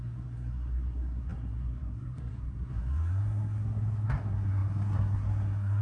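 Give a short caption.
Diesel engines of a crawler bulldozer and dump trucks running steadily.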